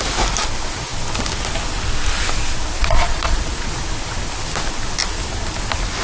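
Scattered light clicks and soft rustles of a Siamese cat pawing and rolling with a fabric toy on a woven rug, its claws catching the weave; one louder click comes about halfway through.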